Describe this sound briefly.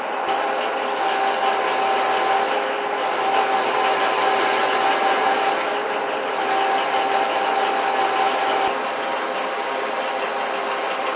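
Metal lathe running with an aluminium bar spinning in its chuck.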